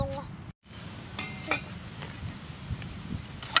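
A few light clicks and knocks of utensils being handled: steel bowls and a stone mortar and pestle. A voice trails off at the start and the sound cuts out for a moment just before a second in.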